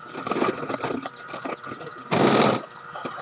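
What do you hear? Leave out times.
Plastic bottles, cups and other scrap rustling and clattering as they are handled and packed into a loaded cart, with two louder knocks.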